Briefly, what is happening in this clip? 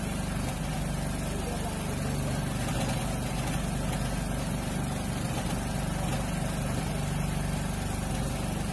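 Small engine aboard an outrigger fishing boat running steadily, a loud unchanging drone.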